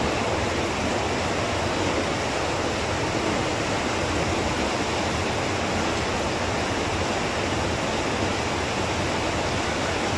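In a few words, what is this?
hiss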